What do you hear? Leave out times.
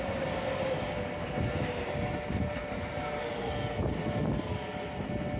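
Keio electric commuter train running past at close range: steady wheel and running noise with the whine of the traction motors, one tone falling slowly, and a few low wheel thumps over the rail joints.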